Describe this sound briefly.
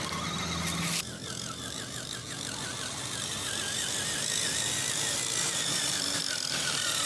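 Electric motors and gearboxes of radio-controlled scale crawler trucks whining, the pitch wavering up and down with the throttle.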